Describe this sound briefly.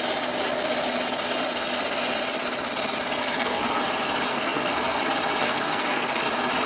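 Electric-motor-driven high-pressure water pump unit running steadily, a constant mechanical drone with a high hiss over it.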